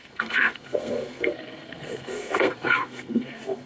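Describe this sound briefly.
Paper template being folded and pressed flat by hand on a leather hide.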